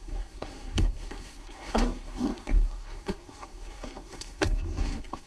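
Irregular clicks, knocks and brief rustling as things are handled and moved about, with dull low thumps.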